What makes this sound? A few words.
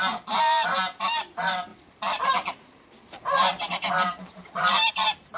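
goose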